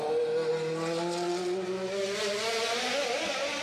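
Racing car engine running hard under acceleration, its pitch climbing steadily, then dropping sharply near the end.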